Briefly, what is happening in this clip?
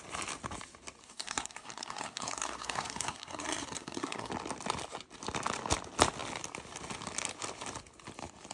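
Plastic shipping mailer bag being crinkled and torn open by hand: continuous crinkling and tearing of the film, with a few sharper cracks.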